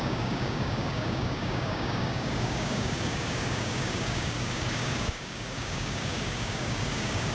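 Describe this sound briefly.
Waterfall rushing, a steady loud roar of falling water.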